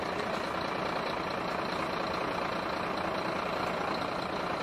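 A heavy truck's engine idling steadily.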